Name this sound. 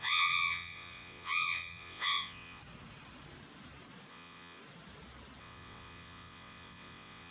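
crow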